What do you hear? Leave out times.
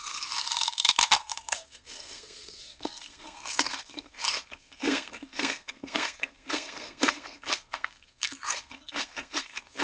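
Close-miked biting and chewing of raw banana stem core.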